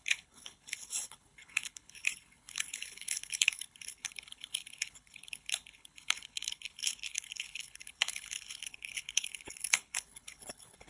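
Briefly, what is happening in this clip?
Self-adhesive vinyl sheet being picked at with a weeding tool and peeled and pressed down by gloved hands: quiet, irregular crackling, scratching and peeling, with small clicks.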